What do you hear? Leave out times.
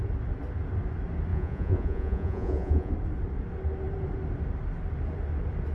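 Toronto Rocket subway train running between stations, heard from inside the car: a steady low rumble of wheels on rail.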